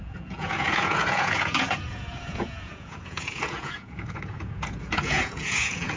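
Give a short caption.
Small plastic toy cars being pushed and rolled by hand across a wooden tabletop: short rasping whirs of the wheels and toy motors, with many sharp plastic clicks and knocks as the cars are handled and set down.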